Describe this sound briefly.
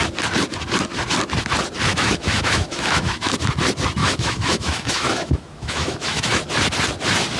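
Hand work on a dirty shoe: a quick, irregular run of scraping and rubbing strokes against the leather and sole.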